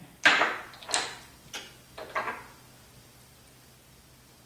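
Small parts and tools handled on a work table: four short, sharp clattering noises in quick succession, the loudest first.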